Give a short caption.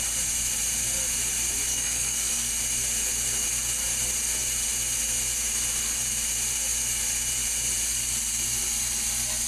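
Automated plant-bedding machinery running.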